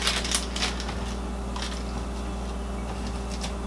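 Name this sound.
plastic bag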